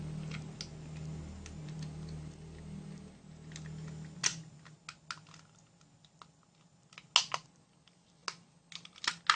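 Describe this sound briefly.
Sharp plastic clicks and taps as the green plastic body of a solar search light is handled and its head fitted back on.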